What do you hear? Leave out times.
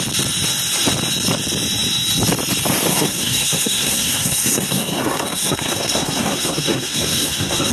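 The steam whistle of S.P.& S. 700, a 4-8-4 steam locomotive, blows three blasts of several notes sounding together: two long ones and a shorter one.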